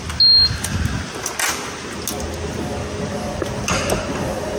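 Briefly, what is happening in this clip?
A gym door being opened and walked through.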